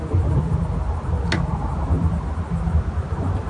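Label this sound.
cabinet door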